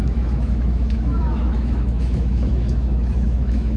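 A steady low rumble of room noise in a large hall, with faint, indistinct voices of an audience murmuring over it.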